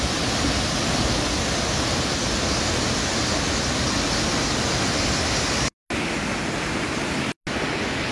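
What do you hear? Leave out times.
Steady roar of a large waterfall in heavy flow, thundering into its pool.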